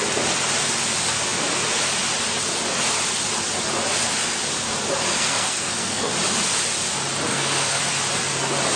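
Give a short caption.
Kimchi stir-frying in hot oil in a large industrial wok: a steady sizzle with a wooden paddle stirring and scraping.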